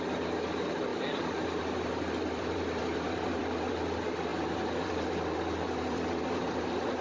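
Injection molding machine running, a steady hum with a constant low drone.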